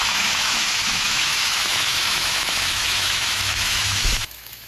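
Pork belly and kimchi sizzling loudly on a hot griddle pan: a steady frying hiss that starts suddenly and cuts off just over four seconds later, with a low thump just before it stops.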